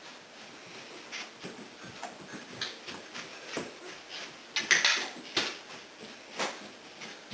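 Irregular light thumps and scuffs of a cat running, pouncing and rolling on carpet while chasing a string toy, with a louder cluster of knocks about five seconds in.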